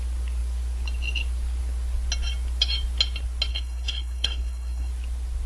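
A metal spoon clinking against a ceramic plate, a couple of light taps about a second in, then a run of about six sharper ringing clinks as curry and rice are scooped up. A steady low electrical hum runs underneath.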